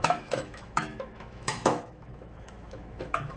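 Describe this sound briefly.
Tools and metal parts clinking and clanking irregularly, about fifteen sharp knocks, some ringing briefly, as a Briggs & Stratton engine is taken apart by hand.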